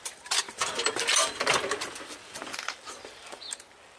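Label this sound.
footsteps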